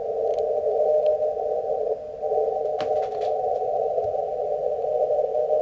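Elecraft K3 transceiver's CW receiver audio: a steady band of narrow-filtered hiss with a very weak Morse code tone faintly keying on and off through it, barely readable on this receiver. A brief click about halfway through.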